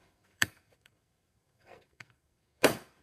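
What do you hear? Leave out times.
Ball-peen hammer peening copper rivets through a 16-gauge steel strip into a leather bracer, with the rivet heads backed on an anvil horn.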